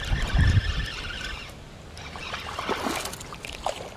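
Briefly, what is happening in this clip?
A spinning reel winding in a hooked largemouth bass, with water splashing and dribbling as the fish is brought to the boat.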